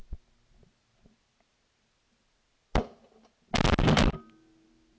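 Two shotgun shots at flying pigeons: a sharp crack about two and a half seconds in, then a louder, longer blast under a second later, followed by a brief ringing tone.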